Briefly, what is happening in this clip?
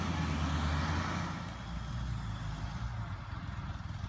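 John Deere 670CH motor grader's diesel engine running under load while grading dirt, its low note swelling and easing as the machine works.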